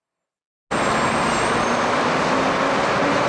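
Total silence, then a little over half a second in, steady street noise with passing traffic cuts in abruptly.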